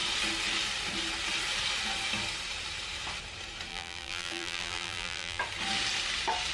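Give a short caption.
Sliced onions and dried chilies sizzling in hot olive oil in a cast-iron pan, stirred with a wooden spatula.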